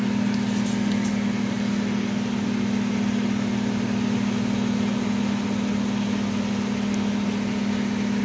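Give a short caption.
Multiple Choice microwave oven running: a steady low hum with an even rushing noise over it.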